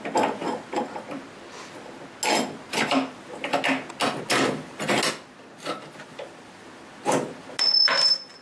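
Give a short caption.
Steel engine parts clinking and knocking as a drive shaft extension, bearing collar and bracket are fitted onto a motorcycle engine by hand: irregular clusters of sharp metal knocks, with a quick run of them near the two-thirds mark.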